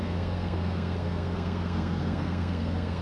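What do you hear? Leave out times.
John Deere 3350 tractor's diesel engine running at a steady speed, heard close to its exhaust stack: an unbroken low drone with no change in revs.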